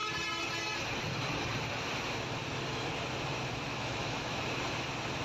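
A multi-tone vehicle horn sounds in a quick string of short blasts during the first second, then the steady engine and road noise of a moving bus, heard from inside its cabin.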